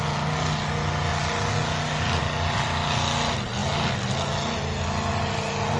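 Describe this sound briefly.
Several demolition derby cars' engines running loud and continuously, revving up and down at times.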